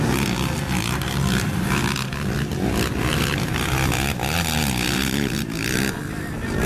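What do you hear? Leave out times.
Sport quad (racing ATV) engines revving hard, their pitch rising and falling again and again as the riders work the throttle through the jumps and turns of a dirt motocross track.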